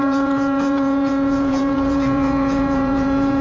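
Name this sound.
truck horn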